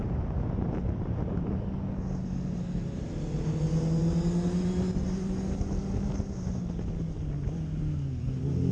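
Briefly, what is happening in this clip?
Motorcycle engine running under way, its pitch rising and falling with throttle and gear changes.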